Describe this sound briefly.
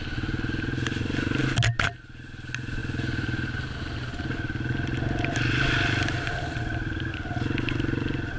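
Dirt bike engine running on a muddy trail.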